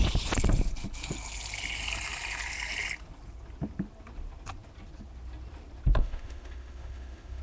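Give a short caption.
Water swirling in a lit tornado-vortex toy.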